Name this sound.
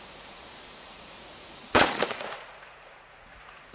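gunshot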